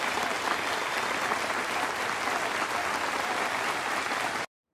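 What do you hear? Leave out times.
Large crowd applauding and cheering.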